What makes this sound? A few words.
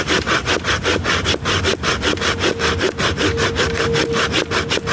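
hand saw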